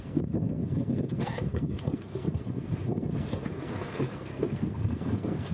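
Wind buffeting the microphone over the wash of the sea against the boat, with water splashing at the hull as a hooked fish is brought up alongside.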